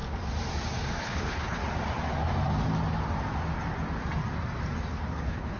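Steady vehicle rumble and noise, swelling briefly a little before halfway.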